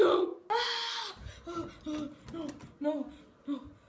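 A person's voice without words: a loud held cry about a second in, then a string of short, choppy hiccup-like sounds, about three a second, trailing off near the end.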